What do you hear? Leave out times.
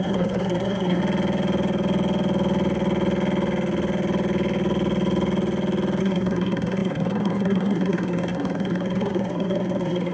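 Milling machine running steadily with a 10 DP gear cutter turning on its arbor, cutting a tooth into a metal gear blank.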